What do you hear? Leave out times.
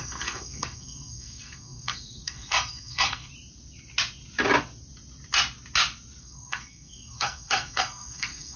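Plastic toy shotgun being handled and worked.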